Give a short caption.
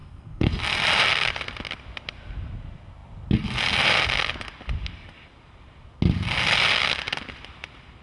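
Midnight Peacock firework cake firing its fanned mines in volleys.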